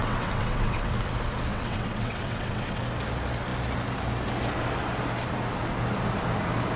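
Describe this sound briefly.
Steady hiss and low hum of a hot flat-top griddle with toast cooking on it, with faint sizzling.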